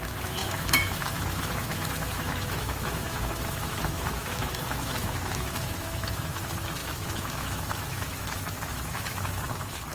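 Fish-head and vegetable stew simmering in a pan, a steady bubbling, crackling sound, with one sharp click about a second in.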